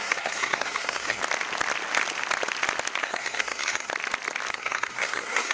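A cinema audience applauding: dense, steady clapping from a large crowd.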